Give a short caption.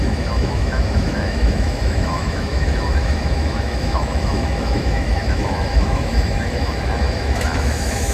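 Freight train hauled by an electric locomotive running past with a steady rolling rumble of wagons on the rails.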